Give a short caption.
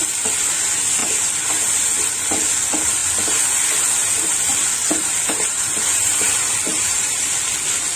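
Chopped onion, tomato and coriander leaves sizzling steadily in hot oil in a pan. A wooden spatula stirs them, scraping and knocking against the pan at irregular moments.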